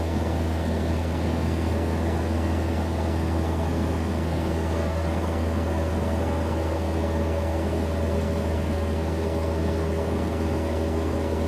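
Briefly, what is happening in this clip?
Cessna F152's four-cylinder air-cooled engine and propeller droning steadily in flight, heard inside the cabin.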